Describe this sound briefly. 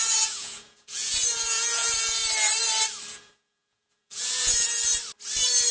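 DeWalt cordless angle grinder running in long stretches with a steady whine as it cuts the aluminium chassis braces, stopping briefly a few times.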